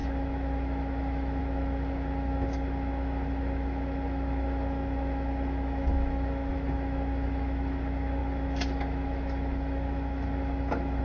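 Steady mechanical hum with a deep, even drone inside a race car's cockpit. A single low thump a little past halfway, then two light clicks near the end.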